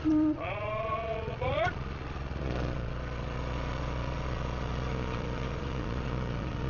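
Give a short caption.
Miniature ride-on railway train running along its track with riders aboard: a steady low rumble of the train and wheels on the rails.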